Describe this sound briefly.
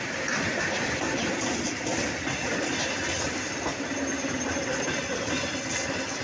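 ED9M electric multiple unit moving off and passing close by, wheels clicking over the rail joints under a steady rumble.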